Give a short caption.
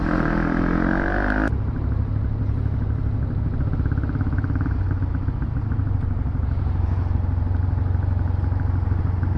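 Motorcycle riding in slow city traffic, heard from the rider's helmet camera: a steady low engine drone from the Honda CB150R's single-cylinder engine.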